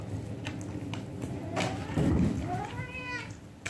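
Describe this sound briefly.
Eleven-week-old kittens play-wrestling in a fabric cat bed.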